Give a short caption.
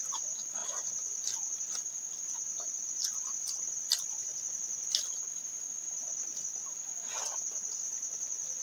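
A steady high-pitched insect trill, typical of crickets, runs throughout. Over it come scattered soft clicks and smacks of close-up eating: chewing, and fingers mixing rice on a plate.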